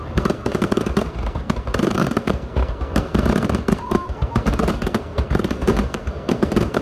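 A fireworks display going off in rapid succession: shells and crackling effects bursting in a dense, nearly continuous stream of pops and bangs.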